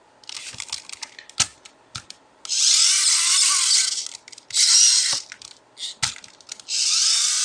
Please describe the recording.
Sound effects > Other mechanisms, engines, machines
ROBTMvmt-CU Robot Servo Motors Nicholas Judy TDC
Robot servo motors in various effects, speeds and lengths.
Blue-brand, motor, robot, servo